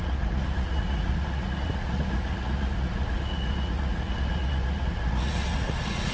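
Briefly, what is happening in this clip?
CrossCountry Voyager diesel multiple unit standing at the platform, its underfloor diesel engines running with a steady hum.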